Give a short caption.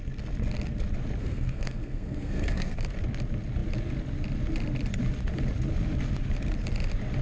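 A 2016 Specialized Enduro Expert Carbon mountain bike rolling fast down rocky dirt singletrack: its tubeless tyres rumble and crunch over the trail, with frequent knocks and rattles as it hits rocks and roots. Wind buffets the action-camera microphone throughout.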